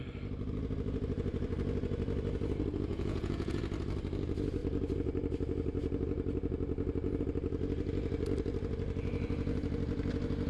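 Yamaha sport motorcycle engine idling steadily.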